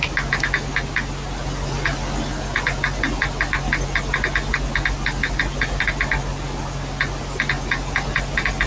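Typing on a computer keyboard: quick runs of key clicks, with short pauses between bursts.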